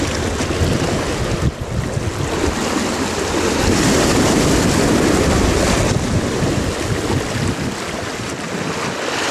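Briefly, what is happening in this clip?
Wind gusting over the microphone and choppy harbour water.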